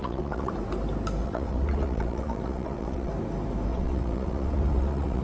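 A drink poured from a glass bottle into a glass tumbler, with a few light clinks in the first couple of seconds over a steady low rumble.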